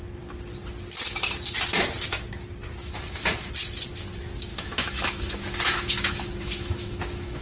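Keys jangling and a metal rattle at a bank of mailboxes about a second in, the loudest moment, then scattered knocks of hurried footsteps and phone handling over a faint steady building hum.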